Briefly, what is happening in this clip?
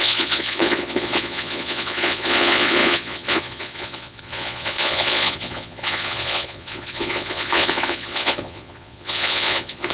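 Irregular crinkling and rustling of packaging as a new handbag is unwrapped and handled, with a few sharper clicks.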